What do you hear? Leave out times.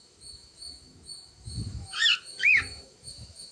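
Cockatiel chirping.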